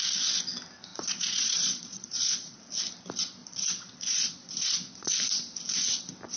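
Kitchen knife slicing through a raw onion held in the hand, a quick even rhythm of short crisp cuts, a little over two a second, as the onion is chopped finely.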